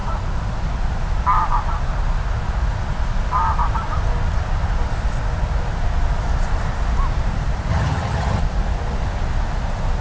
Moorlinse, Berlin Buch - near the pond, ambience
01:19 Moorlinse, Berlin Buch